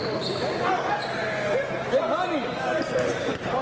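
A basketball bouncing on a hardwood gym court while sneakers squeak in short, curving chirps, in an echoing hall.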